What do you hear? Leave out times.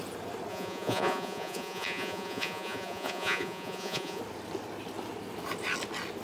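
Scattered light clicks and clinks of objects being handled, over a steady low hum.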